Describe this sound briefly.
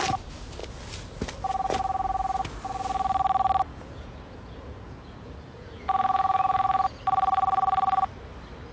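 Telephone ringing in a double-ring pattern.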